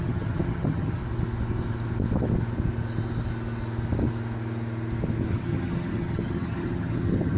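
A steady low machine hum, with wind now and then buffeting the microphone in low thumps.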